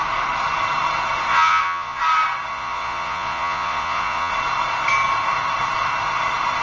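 Sound decoder in a Bachmann N-scale DD40 model diesel locomotive playing a steady diesel engine drone through its tiny speaker, thin with little bass. The horn sounds twice, about a second and a half and two and a half seconds in.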